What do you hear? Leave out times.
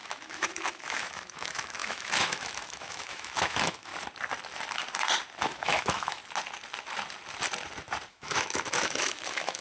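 Plastic delivery packet being opened by hand: irregular crinkling and crackling of the plastic wrapper, with a few louder, sharper crackles.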